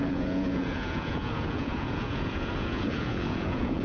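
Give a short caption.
Off-road motorcycle engine running as it is ridden along a dirt road, its note rising and falling with the throttle over a steady low rumble.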